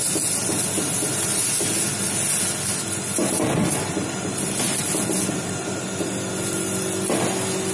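Thin plastic sheet crinkling and rustling in irregular bursts as hands press and fold it over a lump of cookie dough on a steel worktable, with a faint steady hum underneath.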